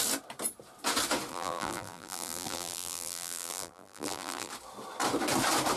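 Thin vinyl-faced ceiling paneling being pried with a blade and torn away from the styrofoam insulation it is glued to: scraping and crackling, with one longer rasping tear a little before halfway.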